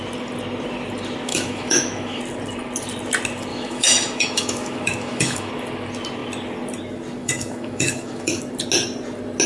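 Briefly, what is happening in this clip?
Metal fork and knife clinking and scraping against a glass plate.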